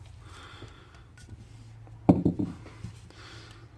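Folded paper slips rustling faintly as they are tipped out of a cup and spread by hand, with a short vocal sound from the man a little over two seconds in.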